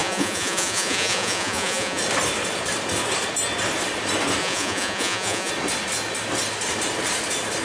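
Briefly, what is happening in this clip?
Freight train of loaded tank cars rolling steadily past, its wheels rumbling and clattering over the rail joints.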